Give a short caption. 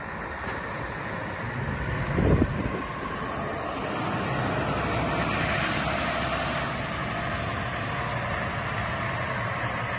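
A 1996 Mercedes-Benz 1824 dump truck's six-cylinder diesel engine runs as the truck drives by. The engine grows louder as the truck comes near.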